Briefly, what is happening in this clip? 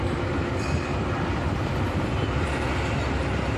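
Steady engine and road rumble heard from inside a moving bus on a highway, with tyre and wind hiss over a deep drone.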